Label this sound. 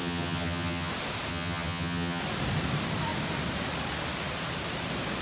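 thunderstorm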